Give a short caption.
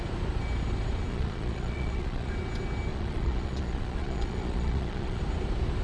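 Truck running steadily, a continuous low engine and road rumble, with a faint high beep repeating over it.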